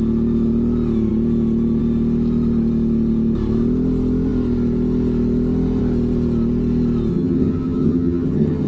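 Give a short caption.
CF Moto CForce 1000 ATV engine running at a steady throttle while the quad is driven in two-wheel drive after its drive shaft broke.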